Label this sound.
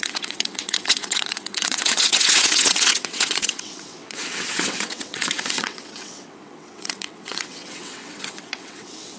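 plastic bag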